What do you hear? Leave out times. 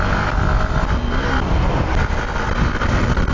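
Hero Xtreme 160R single-cylinder motorcycle under way at speed, a steady rush of wind and road noise with a heavy low rumble.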